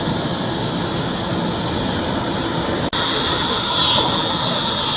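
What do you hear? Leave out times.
Black-capped chickadee calls.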